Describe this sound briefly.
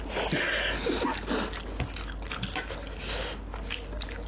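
Close-miked eating with the hands: wet chewing and mouth smacks, and fingers squishing through rice and fish curry, full of small clicks and crackles.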